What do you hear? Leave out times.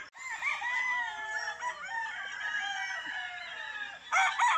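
Several gamefowl roosters crowing over one another, one crow starting as another ends, so the calls run on almost without a break.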